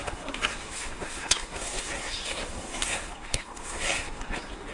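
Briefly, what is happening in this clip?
Eating sounds: a large shrimp's shell cracking as it is pulled apart, and the meat bitten and chewed, with many sharp crackles and crunches.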